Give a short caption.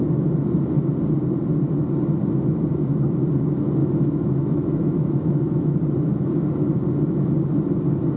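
Steady cabin noise inside a Boeing 757-200 on descent: the even rumble of engines and airflow over the fuselage, heard from a window seat over the wing.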